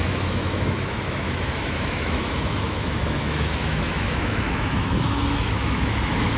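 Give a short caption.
Steady road traffic on a highway.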